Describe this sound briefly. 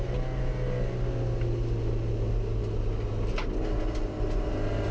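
Porsche 944 race car's four-cylinder engine heard from inside the cabin while lapping a track.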